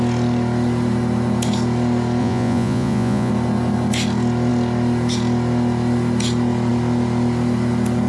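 Vacuum pump of a microdermabrasion machine running with a steady hum while the suction wand is worked over the skin, with several short clicks along the way.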